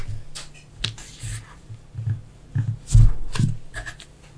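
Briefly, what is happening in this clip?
Plastic bench scraper cutting through a block of buttery sablé tart dough and knocking down onto a silicone baking mat: a series of soft knocks and ticks, with four sharper ones.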